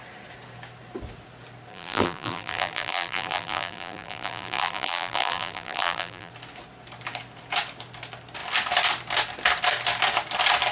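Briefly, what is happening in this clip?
Type A 3x3 speed cube being turned fast by hand.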